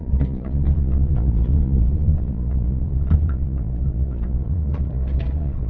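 Steady low rumble of vehicle engines idling, with scattered light ticks and taps.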